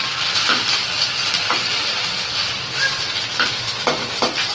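Chicken kheema rolls sizzling in shallow oil in a kadai, with a steady hiss. A slotted spatula scrapes and knocks against the pan several times as the rolls are turned.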